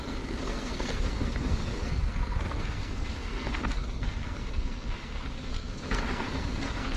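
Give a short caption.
Mountain bike descending a bike-park trail: wind rushing over the microphone and a low rumble of tyres on dirt, with frequent rattles and knocks from the bike over rough ground.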